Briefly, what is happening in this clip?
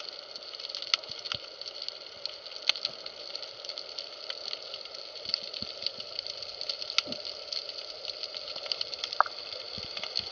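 Underwater ambience picked up by a camera in its housing: a steady hiss full of small clicks and crackles.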